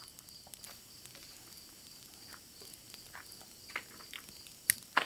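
Crickets chirping steadily at night, with a few sharp clicks and scuffs near the end.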